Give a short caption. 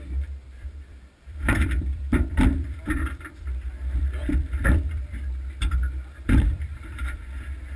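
Irregular knocks and clatter on a stationary bobsleigh.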